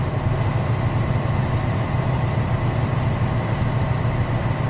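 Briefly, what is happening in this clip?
2022 Freightliner truck's diesel engine running steadily at about 1200 RPM, held there on the gas pedal to build air brake pressure toward governor cutout, heard from inside the cab.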